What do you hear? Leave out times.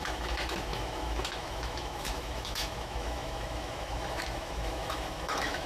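Scattered light clicks and taps as drained canned peas are poured from a can into a saucepan of sauced spaghetti.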